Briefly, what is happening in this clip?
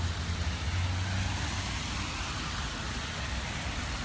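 Street traffic on rain-soaked roads: a steady hiss of tyres and rain on wet tarmac.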